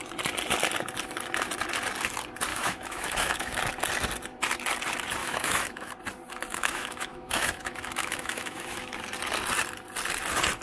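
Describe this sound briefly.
White butcher paper crinkling and rustling continuously as a wrapped cut of meat is unwrapped by hand.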